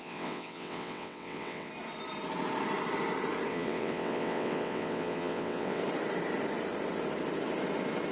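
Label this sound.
passenger train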